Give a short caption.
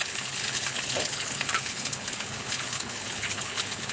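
Pigeon breast sizzling and crackling steadily in hot fat in a frying pan on a gas burner, with a few light clinks of a basting spoon against the pan.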